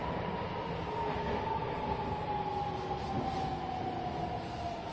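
Nagoya Municipal Subway 6050 series train running over rumbling wheels, its motor whine falling slowly in pitch as the train slows.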